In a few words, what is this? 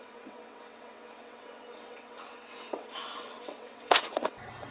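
impact wrench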